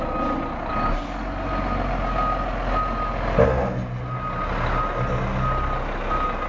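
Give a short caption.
A 2004 Peterbilt front-load garbage truck's diesel engine runs steadily as the truck drives off.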